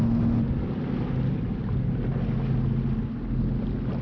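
Personal watercraft engine running at speed, with water spray and wind on the microphone. About half a second in, the sound cuts to the craft running slower, a steadier low engine hum with less rush of water and wind.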